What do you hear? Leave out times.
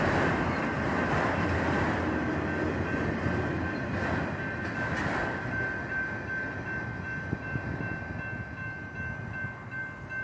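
Empty autorack freight cars rolling past over a grade crossing.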